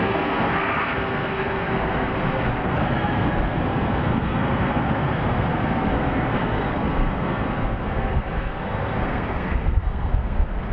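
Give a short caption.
Airbus A380's four Rolls-Royce Trent 900 turbofans running steadily at taxi power as the airliner rolls past.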